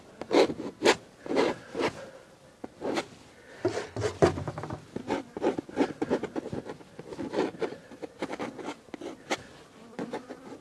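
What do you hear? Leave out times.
Palette knife scraping and dabbing oil paint onto a primed linen canvas.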